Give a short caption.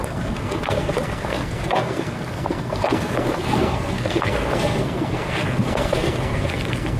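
Water lapping and splashing.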